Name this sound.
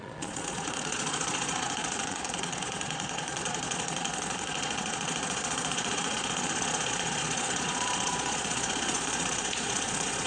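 Stirling engine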